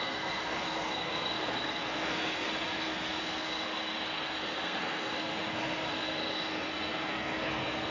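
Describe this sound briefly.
Jet airliner engines running at taxi, a steady noise with a high whine.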